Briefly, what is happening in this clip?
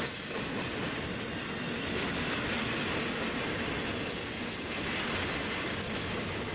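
Norfolk Southern double-stack intermodal freight train rolling steadily past: continuous loud rumble of well-car wheels on the rails with clickety-clack at the rail joints. A few brief high wheel squeals rise above it.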